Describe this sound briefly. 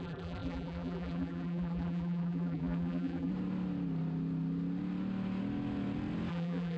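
Dirt-track Sportsman Modified race car's V8 engine running hard at lap speed, heard from inside the cockpit. Its pitch falls and climbs again several times as the throttle is lifted for the turns and reapplied down the straights.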